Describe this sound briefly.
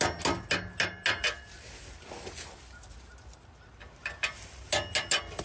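Hammer striking a steel exhaust bolt to drive it out.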